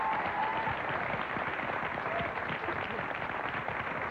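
Studio audience applauding, a dense steady clatter of many hands clapping. A thin high tone sounds over it and stops about half a second in.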